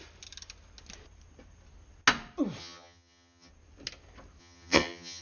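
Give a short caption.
Hand ratchet spanner working an alternator mounting bolt loose: scattered light ticks, with a few sharp metallic knocks.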